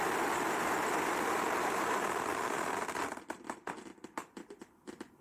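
A 13-inch cone silver crackling fountain firework burning with a loud, steady rushing hiss. About three seconds in, it sputters out into scattered sharp crackles and pops as the fountain burns down.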